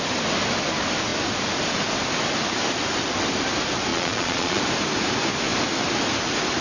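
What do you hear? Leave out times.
Waterfall: water falling down a cliff face and splashing on rocks, a steady, unbroken rush.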